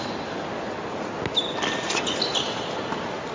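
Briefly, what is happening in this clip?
Tennis ball struck by rackets and bouncing on a hard court during a rally.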